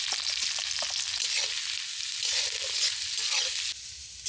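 Chopped red onions sizzling loudly in hot oil with cumin seeds in a metal kadai, with sharp clinks and scrapes of a metal spatula stirring them. The sizzle drops to a quieter hiss about four seconds in.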